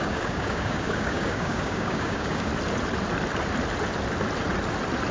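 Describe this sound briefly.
A river running close by: a steady, even rush of water.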